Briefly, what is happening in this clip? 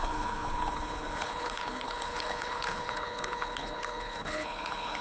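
Fujitsu ScanSnap S1300i sheet-fed document scanner feeding paper, its motor running with a steady whine and light clicks.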